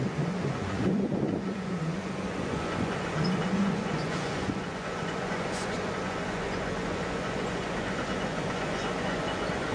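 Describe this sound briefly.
Heavy diesel dump truck engine idling steadily.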